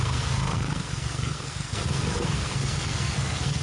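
A domestic cat purring, faint, a low rhythmic rumble that weakens near the end.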